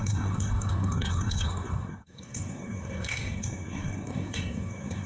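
Mustard seeds in hot coconut oil in a steel pan, sizzling with scattered sharp pops and crackles. The sound breaks off briefly a little past one and a half seconds in.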